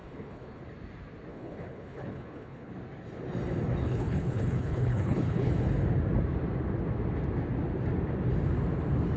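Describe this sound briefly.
Freight train cars rolling across a steel girder railway bridge overhead: a steady low rumble with faint high squeals from the wheels.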